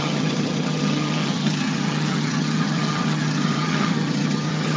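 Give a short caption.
Generac XG8000E portable generator's engine running steadily just after an electric-key cold start on full choke, its first run in about three months. A steady hum with a thin high whine that comes and goes.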